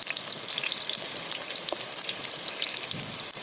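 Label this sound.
frying pan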